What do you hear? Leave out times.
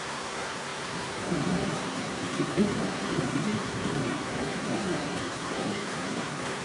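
Steady rain with thunder rumbling.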